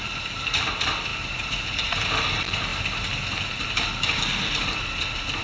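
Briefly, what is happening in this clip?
Small mobile robot's geared drive motors whirring steadily as it manoeuvres, with a few short clicks.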